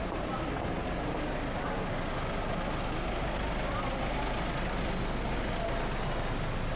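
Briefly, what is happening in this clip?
Steady low rumble of a delivery truck idling in a street, with passers-by talking.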